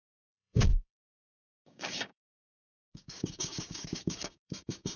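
Black marker scratching across paper in quick short strokes, writing out a line of text, from about three seconds in. Before it come a heavy low thud about a second in, the loudest sound, and a short swish around two seconds.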